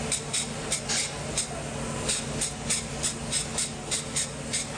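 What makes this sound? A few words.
spray gun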